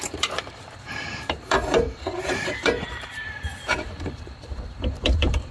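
Socket ratchet with an extension being worked on a leaf spring hanger bolt under the vehicle: irregular clicks and metallic knocks, with no steady rhythm.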